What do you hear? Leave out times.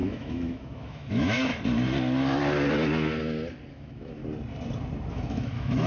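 Several off-road motorcycles racing past one after another, their engines revving up and dropping off repeatedly, swelling loud as each bike comes close and fading as it moves away.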